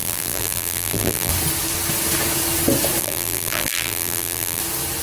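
Chopped onions frying in oil in a kadai, a low steady sizzle, with a few knocks and one sharp click about four seconds in as plastic spice containers are handled.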